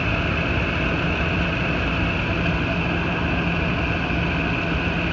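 2008 Ford F-250 Super Duty engine idling steadily, its serpentine belt running on a newly replaced tensioner with no grinding.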